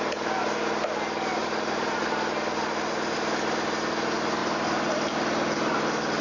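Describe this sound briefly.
A small motor runs with a steady hum throughout. Over it come irregular sharp taps and knocks of a heavy knife striking a chopping block and scraping through the flesh and bone of a giant trevally as it is filleted.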